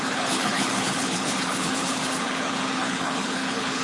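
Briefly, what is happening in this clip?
An engine running steadily at an even pitch through the work on the car.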